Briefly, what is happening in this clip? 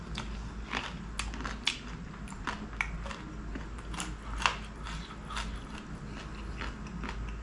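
Close-up sound of a person eating a curried chicken drumstick: biting meat off the bone and chewing, with many short wet smacks and clicks scattered throughout.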